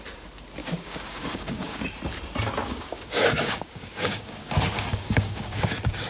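Folded baby clothes and grey plastic storage baskets being handled on a wardrobe shelf: soft rustling of fabric with scattered light, irregular knocks and clicks.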